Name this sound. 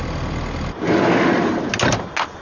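car engine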